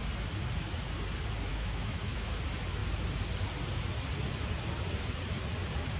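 A steady high-pitched insect drone, with a low rumble beneath it.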